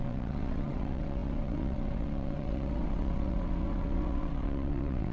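Quad bike (ATV) engine running under way, steady with its pitch drifting a little as the throttle changes.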